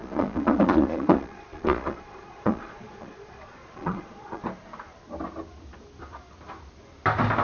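Black plastic side panel of a Jura E8 coffee machine being prised and pulled off its frame: a string of sharp plastic clicks and knocks as its clips let go, with a louder scraping noise near the end.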